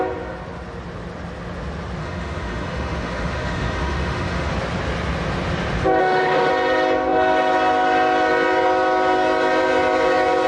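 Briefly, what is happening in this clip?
Diesel freight locomotive's air horn sounding a chord.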